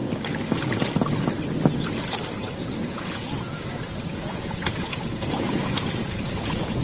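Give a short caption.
Lake water sloshing and splashing irregularly, with a low steady outdoor rumble underneath.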